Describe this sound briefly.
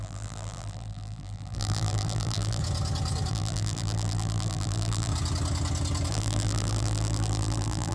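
V8 engine of a rock-crawling Jeep Wrangler revving hard under load as it climbs steep rock.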